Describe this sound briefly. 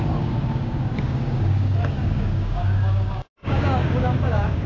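Background voices talking over a steady low rumble of street traffic.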